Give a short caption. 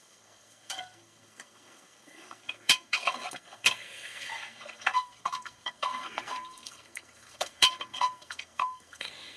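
Utensil stirring and scraping inside an aluminium pot, with repeated clinks and knocks against the metal and a short ringing note after many of the strikes.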